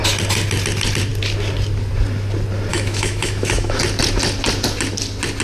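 Airsoft guns firing across the field: irregular runs of sharp, clicking shots in two clusters, over a steady low hum.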